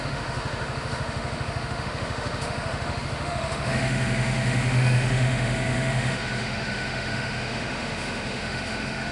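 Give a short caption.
Massey Ferguson tractor's diesel engine running steadily under load while it pulls a rear grader blade along a gravel road.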